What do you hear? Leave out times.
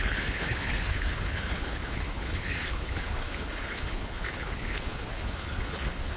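Kayak paddle dipping and pulling through calm sea water, with drips and small splashes scattered through, over a steady low rumble.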